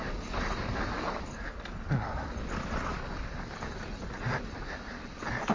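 Mountain bike descending dry, loose singletrack: the tyres rolling and crunching over dirt and stones, with frequent knocks and rattles of the bike over bumps and a steady low rumble of wind on the chin-mounted camera.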